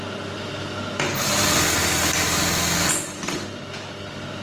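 Brother 814 industrial buttonhole sewing machine running a test cycle: a steady motor hum, then about a second in the stitching starts with a loud, dense run of about two seconds that cuts off at the stop. The machine is being checked after adjusting the screw that sets its stopping speed, to cure a harsh bang at the stop.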